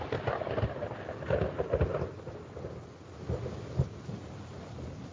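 Thunderclap: a sudden loud crack that rumbles on with several more cracks for about four seconds, then fades. Steady rain falls underneath.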